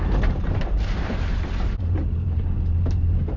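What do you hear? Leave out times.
Small boat's outboard motor running steadily under way, with wind buffeting the microphone and sea water splashing against the hull.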